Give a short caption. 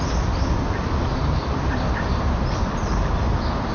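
Outdoor bird calls: a few short, high chirps over a steady low rumble of wind on the microphone.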